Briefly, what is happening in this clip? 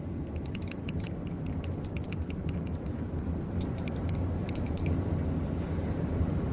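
Steady low hum of a lab fume hood's ventilation, with clusters of light, sharp glassy clicks as a glass test tube is shaken and swirled by a gloved hand.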